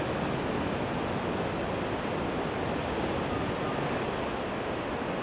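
Steady rushing of wind and sea surf, even in level throughout, with no separate breaks or knocks standing out.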